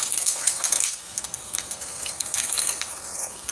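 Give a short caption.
Corded Bosch reciprocating saw with a pruning blade cutting through arborvitae trunks: the motor runs with a steady high whine.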